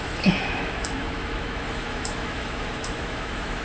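Computer mouse clicking: three faint single clicks about a second apart while adjusting on-screen text.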